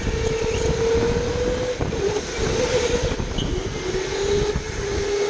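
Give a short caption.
Electric go-kart motor whining from on board, its pitch rising as the kart accelerates and dipping as it slows for corners, over a heavy low rumble.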